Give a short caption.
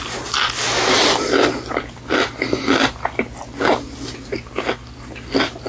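A person chewing a mouthful of wrap close to the microphone, the lightly blanched potatoes in it still crunchy.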